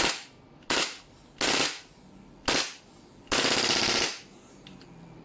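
WE Glock gas blowback airsoft pistol with a muzzle suppressor firing on full auto in five short bursts of rapid shots. The last burst is the longest, about three-quarters of a second, and it runs the magazine empty so the slide locks open.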